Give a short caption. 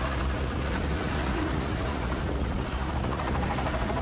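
Light helicopter's rotor and turbine engine running steadily while it hovers and lurches low over the ground, a constant low drone under a rushing noise.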